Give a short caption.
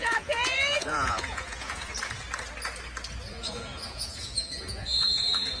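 Basketball game sounds in a gym: a ball bouncing on the hardwood floor.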